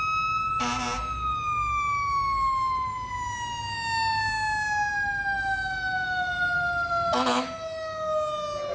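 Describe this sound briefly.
Fire engine sirens.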